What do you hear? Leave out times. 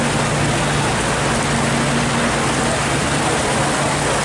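Heavy rain and water running over the road, a steady loud hiss, with the low steady hum of car and truck engines moving slowly through the wet bend.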